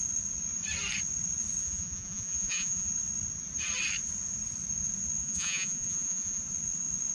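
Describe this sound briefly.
Insects droning steadily on one high-pitched note.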